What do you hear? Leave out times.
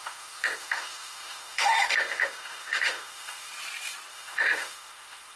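Beaten egg sizzling in a rectangular tamagoyaki pan, with frequent light taps of wooden chopsticks and a spatula against the pan as the omelette is rolled.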